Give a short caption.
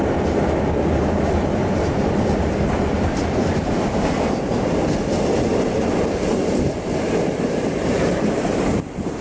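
Diesel railbus rolling past close by with its engine running, a steady loud rumble.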